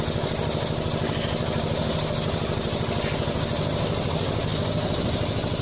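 Site concrete mixer running steadily, its engine throbbing fast and evenly while the drum turns, mixing a freshly loaded batch of concrete.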